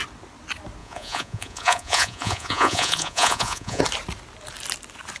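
Teal fishbowl slime, slime full of small plastic fishbowl beads, squeezed and kneaded by hand, giving irregular crunching, crackling and squishing. The loudest is one sharp pop a little under two seconds in.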